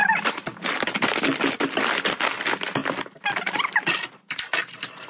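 Brown paper mailing bag crinkling and rustling as it is folded and handled, with short squeals from packing tape being pulled off the roll, mostly around four seconds in.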